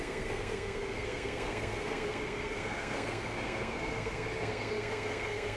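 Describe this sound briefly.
Seibu 2000 series electric commuter train in a station: a steady running rumble with a motor whine that slowly rises in pitch.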